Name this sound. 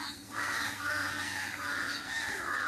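crow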